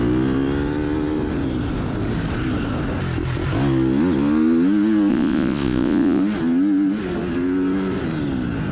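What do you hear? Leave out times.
KTM SX-F four-stroke motocross bike, running a JD Racing aftermarket ECU map, ridden hard on track. The engine pitch climbs and drops over and over as the rider opens and shuts the throttle and shifts gears.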